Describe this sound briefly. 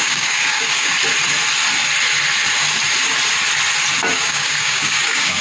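Pumpkin pieces sizzling steadily as they fry in oil in a steel kadhai, stirred with a perforated metal spoon that scrapes against the pan.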